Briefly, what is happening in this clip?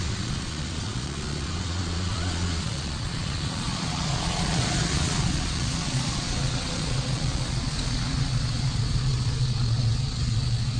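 Road traffic.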